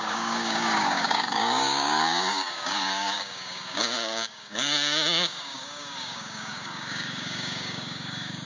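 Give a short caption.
Dirt bike engine revving hard and running up through the gears, pitch climbing and falling again and again.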